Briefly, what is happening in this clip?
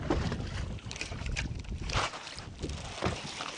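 Wind on the microphone and waves lapping against a small fishing boat.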